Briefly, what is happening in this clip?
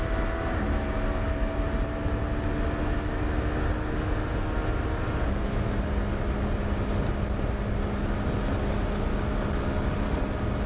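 Yamaha Niken GT's 847 cc three-cylinder engine pulling hard at speed.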